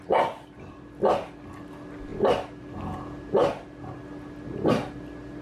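A small dog barking five times in a row, sharp single barks about a second apart.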